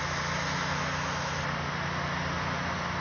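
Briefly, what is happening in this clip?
New Holland CX8.85 combine harvester running under load as it threshes barley: a steady engine and machinery drone.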